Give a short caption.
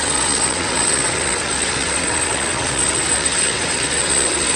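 Helicopter running steadily on the ground: an even rotor and turbine noise with a thin, steady high-pitched whine, holding the same level throughout.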